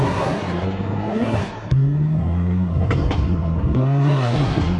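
BMW M4 F82's twin-turbo straight-six, straight-piped with an AWE Track exhaust and a Stage 2 tune, revving up and down several times, with a sudden loud surge about two seconds in and a couple of sharp exhaust cracks just after.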